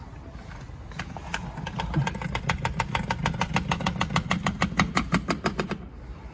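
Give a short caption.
Windshield cut-out winder reeling in the fiber cutting line.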